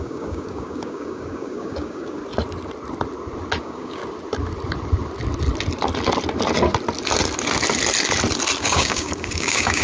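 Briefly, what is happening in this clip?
Plastic shrink-wrap on a Blu-ray case being picked at and torn off: scattered clicks and taps.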